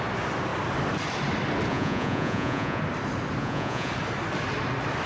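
Steady, loud ice rink noise during hockey play: a continuous rushing haze with a few faint scrapes of skates on the ice.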